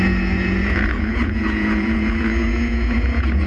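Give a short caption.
Renault Clio Cup race car's engine heard from inside the stripped-out cabin at racing speed. It holds high revs, its pitch climbing and dropping several times through gear changes and braking, over a heavy low rumble.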